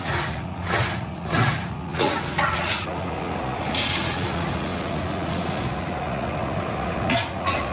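A large spatula scraping and stirring vegetable samosa filling in a big pan, about two strokes a second for the first three seconds, then two more strokes near the end. A steady rush and low hum run underneath.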